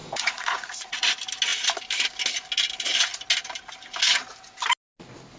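Hands and a screwdriver working at the aluminium cover plate of an electric heater as it is taken apart: irregular scraping and rubbing with small metal clicks, and two sharper clinks near the end.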